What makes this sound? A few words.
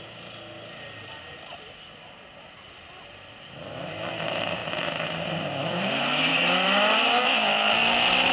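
race car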